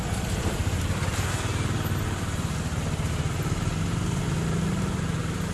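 Small motorcycle engine running at low riding speed: a steady low drone that rises slightly about three and a half seconds in, with road and wind noise around it.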